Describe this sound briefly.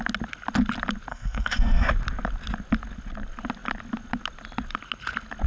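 Shallow runoff water sloshing and gurgling around a camera held at the water's surface.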